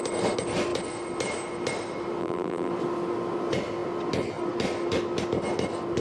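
Hand hammer striking hot steel from a lawnmower blade on an anvil, forging it into a machete: a quick run of blows, a pause of under two seconds about two seconds in, then a faster run of blows, each one with a short ring from the anvil, over a steady hum.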